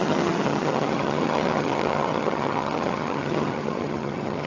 Soundscapes > Nature
Ocean Waves on Pebbly Beach - Iceland (loop)
Recorded at Djupalonssandur Beach in Iceland with my Tascam X6. I perched on some rocks by a tiny alcove with the waves rolling onto a shore of large black pebbles which gives the water a nice frothy sound when it recedes. Very light EQ applied. Loops seamlessly.
ambience, ambient, beach, breaking-waves, coast, crashing, Djupalonssandur, field-recording, frothy, iceland, loop, nature, ocean, pebble, pebbly, Portacapture, relaxing, rocky, sea, seashore, seaside, shore, snaefellsnes, surf, Tascam, water, wave, waves, windy, X6